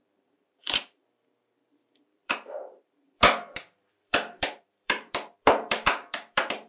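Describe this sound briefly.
Small neodymium magnetic balls clicking as they snap together and onto one another: scattered sharp single clicks and quick rattling runs.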